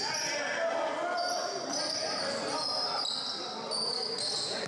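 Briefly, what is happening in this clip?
Basketball game play on a hardwood gym court: the ball bouncing, sneakers squeaking and players calling out, all echoing in a large hall.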